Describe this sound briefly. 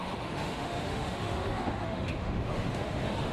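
Firestorm half-pipe ride running, its loaded car rolling along the curved track with a steady rumble, over crowd chatter.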